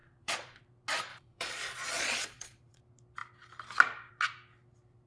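A chef's knife is slid out of its protective sleeve in a few quick swishing strokes, the last one longer. Then comes plastic handling noise from the knife's sheath, with one sharp click about three and a half seconds in.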